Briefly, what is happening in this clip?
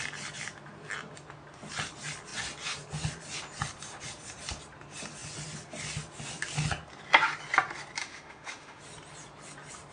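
A pencil rubbed quickly back and forth along the edge of polystyrene foam from a pizza tray, a quiet run of scraping strokes. The edge is being pressed flat and rounded into the leading edge of a glider wing. A few louder scrapes or knocks stand out among the strokes.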